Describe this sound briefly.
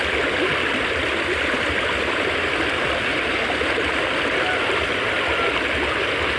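Shallow creek water rushing steadily.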